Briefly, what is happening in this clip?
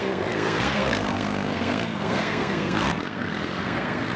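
Several racing ATV engines revving hard, their pitch rising and falling as the riders work the throttle and shift through the gears.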